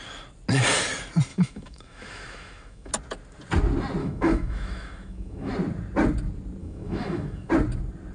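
Starter cranking the 1987 Dodge Ram 50's engine from about three and a half seconds in: a low rumble with an uneven beat that does not catch, a cold engine failing to start at about 7 degrees. A sharp knock about half a second in.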